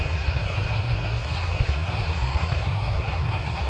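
Boeing C-17 Globemaster III's four turbofan jet engines running up to takeoff power: a steady loud rumble with a high, steady whine over it.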